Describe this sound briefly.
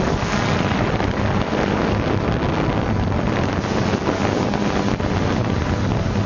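Quadcopter drone's propellers and motors humming steadily, heard from the drone's own onboard camera, with wind buffeting the microphone.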